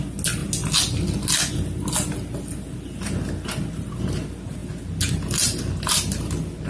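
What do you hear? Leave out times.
A person chewing a mouthful of rice and fried tofu, eaten by hand.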